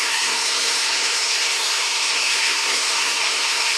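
Air-powered dual-action finish sander running at high speed with a 2,000-grit foam pad, wet sanding clear coat. It makes a steady hissing whine with a constant hum under it.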